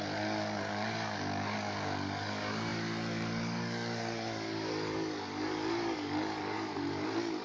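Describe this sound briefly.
Radio-controlled aerobatic model airplane's engine running, its pitch rising and falling with the throttle as it flies.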